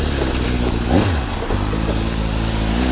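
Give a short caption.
600cc sportbike engine pulling away at low revs, its pitch stepping and dipping with throttle and gear changes.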